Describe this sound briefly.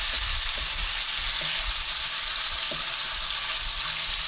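Spiced paneer cubes shallow-frying in hot vegetable oil in a pan, a steady sizzle, stirred now and then with a wooden spatula that knocks faintly against the pan.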